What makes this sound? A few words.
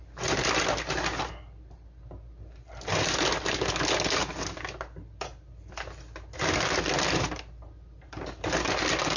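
plastic bag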